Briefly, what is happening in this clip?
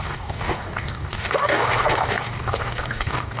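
Water splashing and trickling as hands rinse a snake in shallow muddy water, coming and going in several spells of sloshing.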